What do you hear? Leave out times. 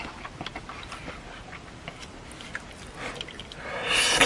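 A person eating cup ramen noodles with a fork.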